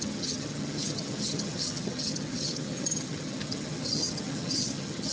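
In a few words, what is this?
hammer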